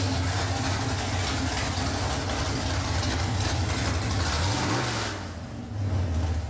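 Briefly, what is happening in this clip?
Carbureted 347 stroker small-block Ford V8 running on an engine dyno.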